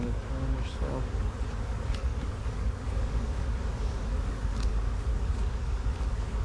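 Honeybees buzzing steadily around an open hive, over a constant low rumble, with a few faint light clicks.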